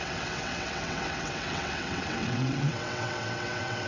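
Tormach PCNC 1100 CNC mill running its chamfering pass: the spindle runs steadily under the hiss of the mist-coolant air blast. A steady higher whine joins about two and a half seconds in.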